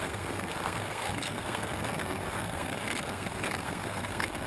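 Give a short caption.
Unlimited hydroplane's turbine engine running steadily at race speed, heard from an onboard camera mounted just behind its exhaust stack, mixed with wind and spray buffeting the microphone.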